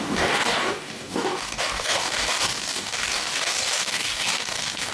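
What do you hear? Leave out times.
Cardboard and plastic packaging of a flat-pack table crinkling and rustling as the parts are unpacked, in two long stretches with scattered knocks and taps between them.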